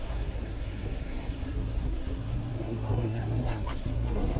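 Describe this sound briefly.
Engine and road noise heard from inside a moving vehicle: a steady low drone with a faint hum running through it.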